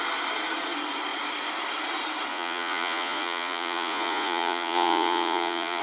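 Steady rushing noise with a faint low hum beneath it, swelling briefly with a higher tone about four and a half seconds in.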